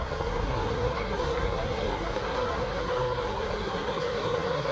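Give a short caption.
Mini quadcopter's motors and propellers whining steadily, recorded from its onboard camera.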